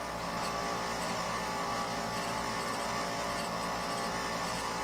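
The original squirrel-cage blower fan inside a Macintosh SE running with a steady hum, the early fan design known for being noisy.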